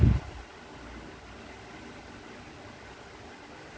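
A short, low thump and rumble in the first half-second from a hand and plastic ruler knocking the paper on the desk, then only a faint steady hiss of room noise.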